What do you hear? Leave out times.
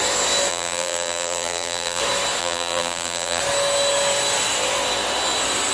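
Bissell CrossWave wet-dry mop vacuum running steadily as it is pushed over a wet tile floor: a constant rush of suction and brush roll with a steady whine over it.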